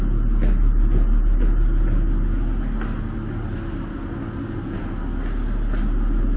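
A loud low rumble with a steady mechanical hum, swelling and fading over a few seconds, with faint footsteps.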